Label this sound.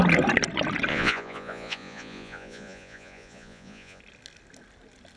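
scuba regulator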